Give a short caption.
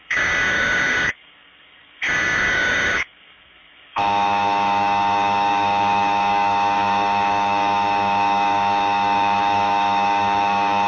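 Emergency Alert System SAME header.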